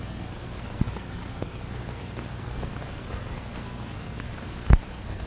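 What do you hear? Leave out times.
Steady hiss and low hum of an old film soundtrack.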